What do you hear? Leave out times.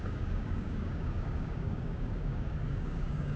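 Busy city street traffic: a steady low rumble of car engines and tyres passing, swelling a little now and then as vehicles go by.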